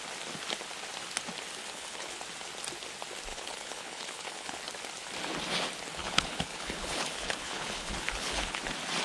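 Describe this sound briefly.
Steady rain falling on the forest.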